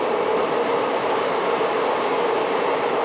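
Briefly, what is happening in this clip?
Diesel 'Tin Hare' rail motor running along the line, heard from on board: a steady drone of engine and wheels on rail that holds even throughout.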